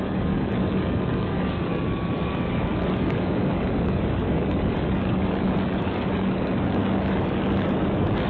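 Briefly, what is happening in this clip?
Onboard sound of an electric-converted RC SIG Riser model plane in flight: a steady rush of wind and propeller noise on the plane-mounted camera.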